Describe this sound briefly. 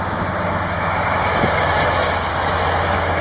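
Four CFM56 jet engines of an Airbus A340-300 running as the airliner rolls out along the runway after landing.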